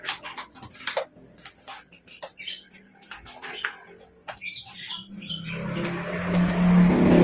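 Light clicks and knocks of metal tube poles and plastic shelves being handled and fitted together while a shoe rack is assembled, with small bird chirps among them. In the last few seconds a louder steady rushing noise with a low hum builds up and covers them.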